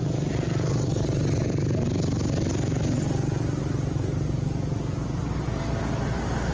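An engine running steadily, a low even hum with hiss above it.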